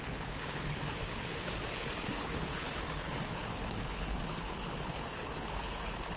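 Fish sizzling as it grills on a rack in a hot oven, a steady high hiss with faint crackle.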